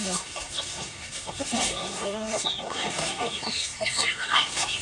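Chickens clucking in a string of short calls, some of them high and chirping.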